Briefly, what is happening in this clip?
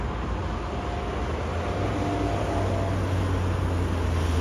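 Steady traffic noise of cars and lorries on a motorway.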